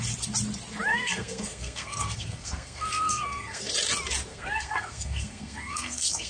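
Newborn kittens mewing: about eight short, high-pitched mews that each rise and fall in pitch, one held longer near the middle. Light rustling and clicks as the kittens crawl about.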